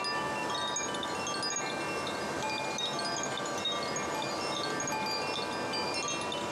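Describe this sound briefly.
Two Koshi chimes, bamboo tubes with tuned metal rods inside, swung by hand so their clappers strike the rods again and again, making a continuous wash of overlapping ringing notes at many pitches. A steady rushing noise lies beneath the notes.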